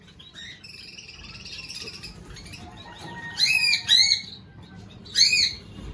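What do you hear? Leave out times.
Aviary of small finches and Java sparrows fluttering and calling.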